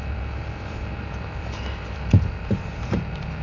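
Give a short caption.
A boat's electric motor humming steadily with a low rumble.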